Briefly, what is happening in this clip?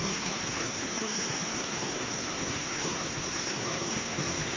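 Jungle ambience recording: the steady rush of small rapids under a continuous high insect drone.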